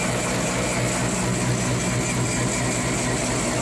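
Grinder mixer running at a steady, even drone while its auger unloads feed with the gate wide open. The tank is packed full, so the feed is slow to start pouring out.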